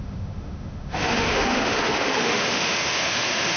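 Rushing water of a forest stream and waterfall: a low rumble at first, then about a second in, a sudden switch to a loud, steady rush of falling water.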